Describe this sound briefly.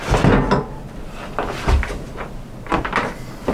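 A small freezer being handled and shifted.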